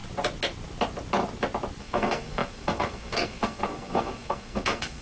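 Light, irregular clicks and ticks of a small driver and fingers working on the electric motor's mounting screws of a foam RC airplane, checking that they are tight.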